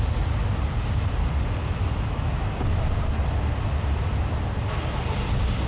Mitte, Berlin, Germany - nachtigall in der gartenstraße
eine nachtigall am spielplatz gartenstraße, a nightingale at playground, gartenstraße
25 April 2015